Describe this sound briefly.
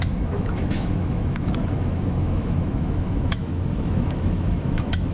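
Scattered sharp clicks and clinks of cooking utensils at a street-food burger stall, over a steady low hum.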